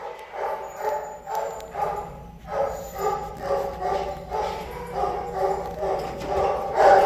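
Dog barking over and over, about two barks a second, muffled behind a closed door, with a couple of sharp clicks near the start.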